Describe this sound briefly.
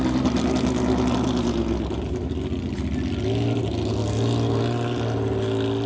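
A car engine running.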